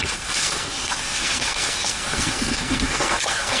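Shoes and hands scuffing and knocking against rock as people squeeze through a narrow cave crevice, with a few sharp taps and low vocal sounds.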